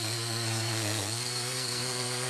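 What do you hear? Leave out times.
Small engine of a CY50 garden tiller running steadily under load while tilling.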